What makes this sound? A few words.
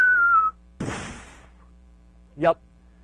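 whistling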